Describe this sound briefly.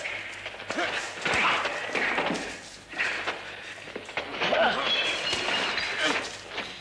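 Fight scene soundtrack from an old film: wordless shouts and grunts over a run of thuds, knocks and crashes.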